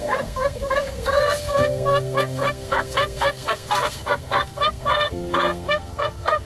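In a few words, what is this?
chicken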